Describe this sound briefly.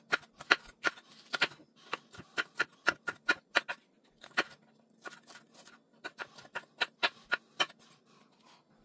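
Chef's knife cutting on a wooden cutting board: repeated sharp taps as the blade cuts through ham.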